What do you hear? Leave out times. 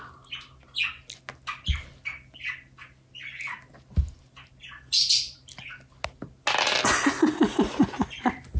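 Pet budgerigar chirping in short, quick calls.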